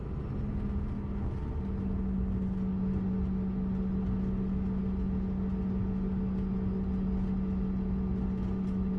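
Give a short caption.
Cabin drone of a CRJ-200 regional jet taxiing, with its rear-mounted GE CF34 turbofans at low taxi power giving a steady, loud hum.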